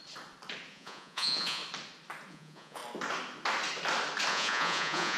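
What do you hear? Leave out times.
Table tennis ball clicking back and forth off the bats and table in a short rally, with a few ringing pings.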